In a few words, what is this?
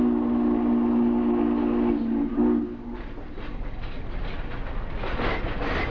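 steam locomotive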